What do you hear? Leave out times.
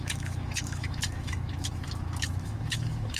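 A person chewing takeout food close to the microphone.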